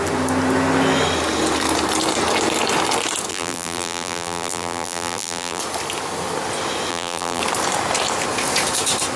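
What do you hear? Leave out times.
A pot of salted water at a rolling boil, bubbling steadily while Chinese broccoli leaves are blanched. Metal tongs click against the pot now and then as the leaves are lifted out.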